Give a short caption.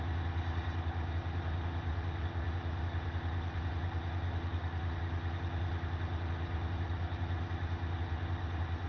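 Rolls-Royce Merlin V-12 engine of a modified P-51 Mustang air racer running steadily in flight, heard from an onboard camera on the tail.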